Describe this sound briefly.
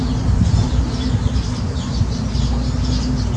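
A flock of house sparrows chirping busily and continuously. A few longer, louder bird calls stand out.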